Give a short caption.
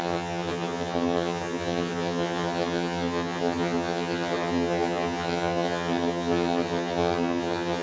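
Steady loud hum and rumble of a passenger train beside the platform, the Duranto Express's LHB coaches.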